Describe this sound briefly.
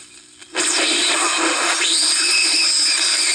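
Heathkit GR-81 regenerative receiver's speaker.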